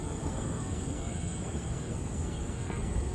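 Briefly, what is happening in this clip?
Distant jet airliner rumbling low and steady as it rolls along the runway, under a steady high drone of insects, with a few short bird chirps scattered through.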